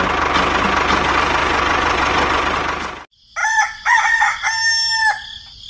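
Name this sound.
toy tractor motor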